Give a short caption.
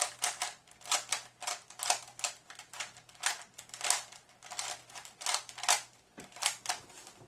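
Type A 3x3 speed cube being turned fast by hand.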